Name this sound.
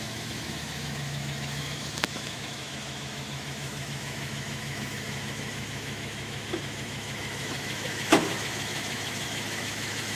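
truck engine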